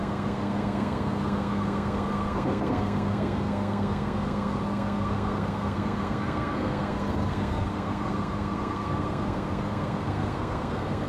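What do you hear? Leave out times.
Tobu 8000 series electric train running at a steady speed, heard from inside motor car MoHa 8270: a steady rumble of wheels on rail with an even hum from the traction motors and gearing.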